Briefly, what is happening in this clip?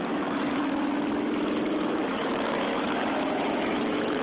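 A long line of cruiser and touring motorcycles riding past one after another, their engines making a loud, steady mix whose pitch slowly rises and falls as each bike goes by.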